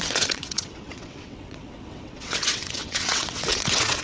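Clear plastic drill packet crinkling as it is handled, the crackle stopping for about a second and a half, then resuming and continuing to the end.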